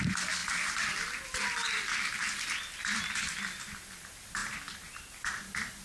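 Audience applause, dense for the first few seconds and then thinning out to a few last scattered claps near the end, with a low thump at the very start.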